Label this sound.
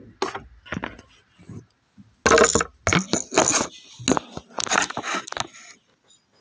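plastic wrap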